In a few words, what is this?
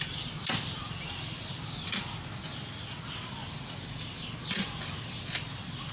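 tool strikes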